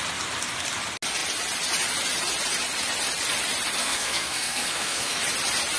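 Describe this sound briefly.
Hail and rain pelting down in a dense, steady hiss of countless small impacts.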